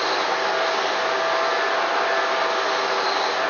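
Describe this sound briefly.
A small electric motor-driven machine running steadily, an even whir with a rush of air.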